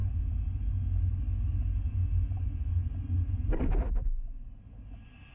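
Low, steady rumble of a model train running on its track, picked up close by. About four seconds in there is a brief loud clatter and jolt, and then the rumble falls away to near quiet.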